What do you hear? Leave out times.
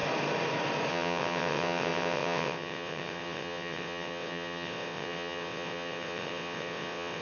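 Milling machine's motor and gearhead running steadily, with several steady tones over a mechanical hum.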